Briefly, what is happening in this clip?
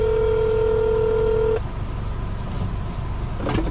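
Telephone ringback tone from a smartphone on speaker.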